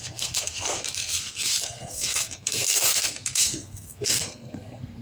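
Cardboard packaging folder and thin plastic film rustling and scraping in the hands as a table tennis rubber sheet is slid out, a run of handling noises with the loudest rustles around the middle and a sharp scrape near the end.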